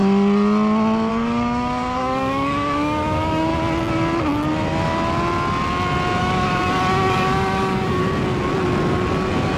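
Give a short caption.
2016 BMW S1000RR's inline-four engine at racing speed, its revs climbing, falling away and climbing again through the lap.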